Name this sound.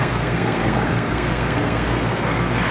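machine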